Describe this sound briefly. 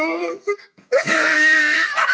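A person laughing hard.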